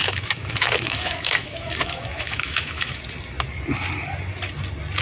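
Scissors snipping through the packing tape of a small taped package, with crinkling and tearing of the tape as it is pulled away. There are several sharp snips, the loudest about one and a half seconds in.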